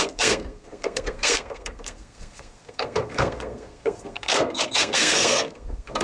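Cordless drill/driver at the screws of a van sliding-door latch mechanism: a series of irregular clicks and knocks of the bit and metal parts, with the drill running briefly about five seconds in.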